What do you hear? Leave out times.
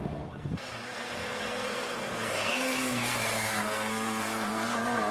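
Hill-climb race car engines driven hard, one car after another.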